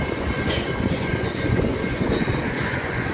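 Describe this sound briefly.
Freight train wagons rolling past: a steady rumble of steel wheels on the rails, with a thin, steady high-pitched squeal held over it.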